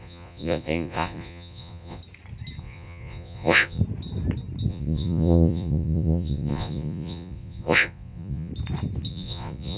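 Zebu bull snorting sharply twice, about four seconds apart, with low breathy noise between the snorts.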